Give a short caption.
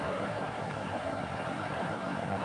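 JR Freight DF200 diesel-electric locomotive idling at a standstill: a steady, even engine hum with no change in speed.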